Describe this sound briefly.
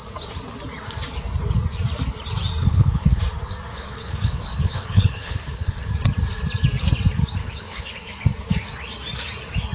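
High-pitched chirping trills from wildlife, each run a quick string of short downward-sweeping notes, repeating throughout.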